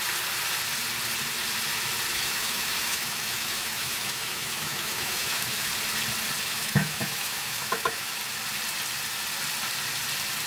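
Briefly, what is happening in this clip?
Diced bacon frying in a pan, a steady sizzling hiss of hot fat.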